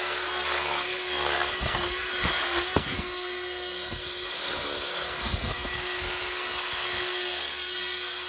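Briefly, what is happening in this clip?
Blade 330S electric RC helicopter spooling up.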